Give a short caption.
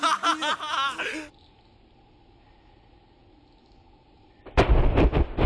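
Acetylene-filled balloons exploding.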